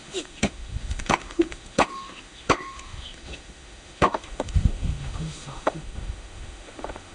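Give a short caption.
Firewood being chopped and split with a metal tool in repeated sharp blows, several with a short ringing note.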